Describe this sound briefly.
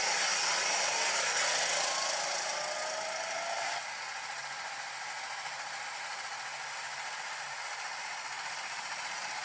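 Several rental go-karts with 270 cc four-stroke engines accelerating away and driving past, engine notes rising in pitch again and again.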